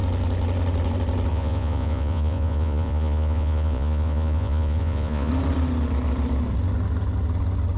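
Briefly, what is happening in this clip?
A Sanger V-drive hot boat's 468 cubic-inch big-block Chevy V8 running steadily under way.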